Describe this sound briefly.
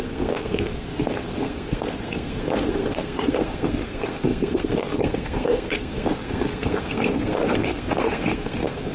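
Close-miked chewing of a mouthful of pork-belly gimbap (seaweed-wrapped rice roll with lettuce and pickled radish), with many small crunches and clicks.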